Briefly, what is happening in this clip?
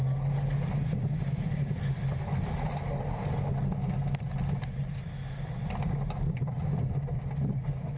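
A 2011 Subaru WRX's turbocharged flat-four engine running steadily and loudly as the car drives a dirt and gravel rally course, with road noise from the loose surface under the tyres.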